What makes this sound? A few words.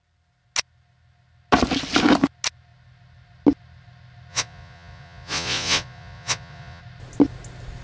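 ticking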